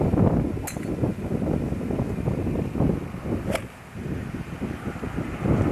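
Wind buffeting the microphone in gusts, with two sharp clicks, about a second in and again near four seconds.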